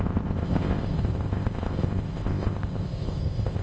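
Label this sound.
RC helicopter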